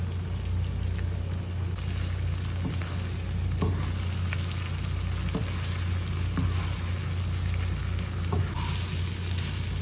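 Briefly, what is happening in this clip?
Diced lamb liver, heart and kidneys frying with onion in lamb fat and ghee in a pan, a steady sizzle, with a few faint knocks as the meat is stirred.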